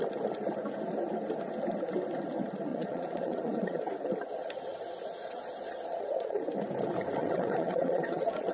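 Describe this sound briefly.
Scuba diver's breathing through a regulator underwater.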